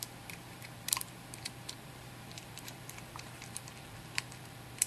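Small precision screwdriver turning a tiny screw into a laser-cut wooden tail piece and wheel, giving faint, irregular clicks and ticks.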